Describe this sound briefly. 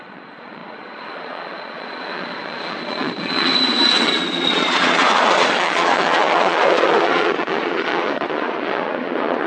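Dassault Falcon 2000EX business jet's twin turbofans passing on arrival.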